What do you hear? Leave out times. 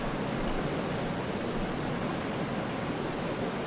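Steady rush of water from a rocky stream running over small cascades and falls.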